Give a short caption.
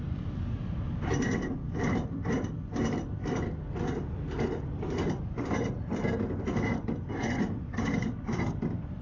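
Handling noise of a cargo strap and its metal ratchet binder on a flatbed trailer's rail.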